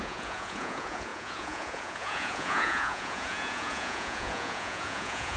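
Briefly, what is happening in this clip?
Small waves washing and breaking in shallow beach water.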